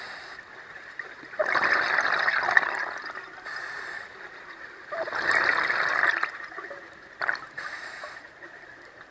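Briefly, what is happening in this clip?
Scuba diver breathing through a regulator underwater.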